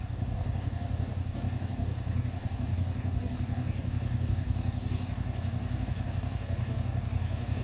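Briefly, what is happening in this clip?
2023 Yamaha YZF-R7's 689 cc parallel-twin engine idling steadily.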